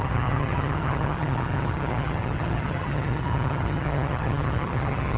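Steady city traffic noise with a low rumble, heard from a car stopped at a red light on a busy boulevard.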